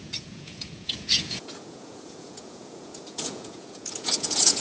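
Handmade cardstock greeting cards being slid and laid down on a wooden tabletop: faint papery rustles and light taps, a few within the first two seconds and a denser run near the end.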